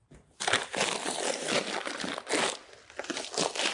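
50-pound plastic bags of rock salt crinkling and crunching as they are lifted and handled, starting about half a second in, with several louder rustles as bags are grabbed and shifted.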